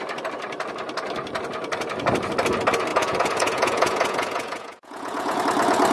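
Fishing boat's small hand-cranked inboard engine running just after starting, with a steady rapid beat. It dips out briefly about four and a half seconds in and comes back louder.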